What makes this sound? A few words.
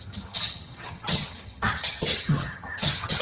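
dog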